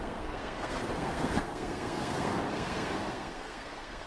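A rush of noise like breaking ocean surf, swelling about one and a half seconds in and tapering off near the end.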